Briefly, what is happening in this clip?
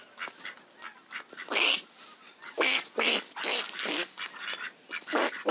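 Several mallard ducks quacking.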